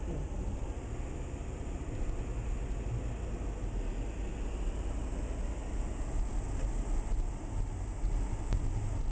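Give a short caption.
Engine and road noise of a moving car, heard from inside the cabin as a steady low rumble.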